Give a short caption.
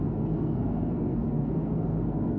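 Steady jet engine and airflow noise heard inside the cabin of an Airbus A330-200 powered by GE CF6-80E1A3 turbofans: a constant low rumble with a faint hum, unchanging throughout.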